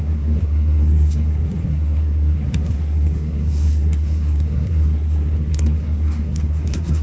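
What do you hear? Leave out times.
Steady low rumble of a Shinkansen bullet train running at speed, heard from inside the passenger car, with scattered faint clicks.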